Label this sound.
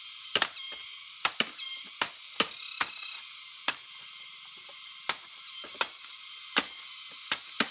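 chopping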